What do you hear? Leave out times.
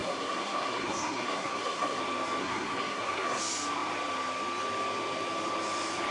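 Stick vacuum cleaner with a small brush attachment running over a dog's coat, a steady motor whine.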